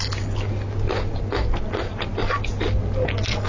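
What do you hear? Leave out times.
Close-miked eating sounds: biting into and chewing mouthfuls of roast meat, with many short sharp clicks and smacks, and meat being torn apart by gloved hands. A steady low hum runs underneath.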